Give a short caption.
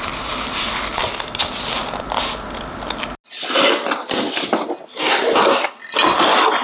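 Cardboard box and packaging being opened and handled.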